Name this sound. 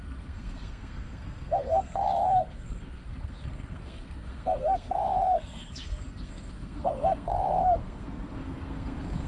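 dove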